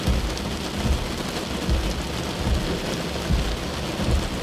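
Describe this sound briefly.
Steady rain on a car windscreen with the wipers sweeping.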